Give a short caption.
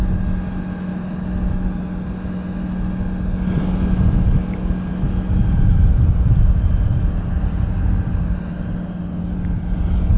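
Wind buffeting the action camera's microphone in uneven low gusts, over a steady low engine drone from the parasail tow boat below.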